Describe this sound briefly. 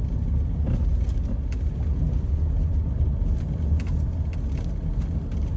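A car driving along, a steady low rumble of road and engine noise heard from inside the cabin, with a few faint clicks.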